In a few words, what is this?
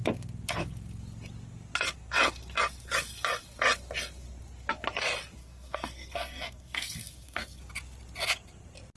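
spatula stirring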